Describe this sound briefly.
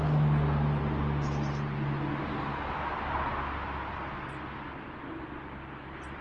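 Road traffic going by.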